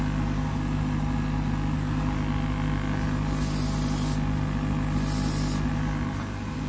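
Steady low electrical hum under a constant hiss, with two short, faint, high hisses about halfway through.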